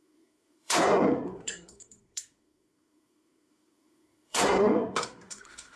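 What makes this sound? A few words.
pistol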